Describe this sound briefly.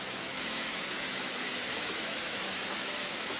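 Sheep-shearing machine running steadily: the electric shearing motor and handpiece whirring with a steady hum.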